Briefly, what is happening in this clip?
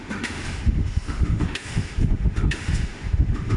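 Hydraulic tube-punching machine at work on steel tube.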